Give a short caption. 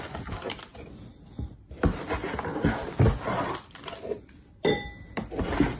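Rustling of oats being scooped from an open cereal box with a metal tablespoon.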